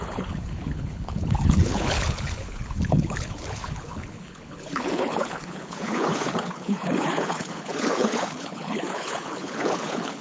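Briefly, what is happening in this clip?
Kayak paddle strokes in still floodwater.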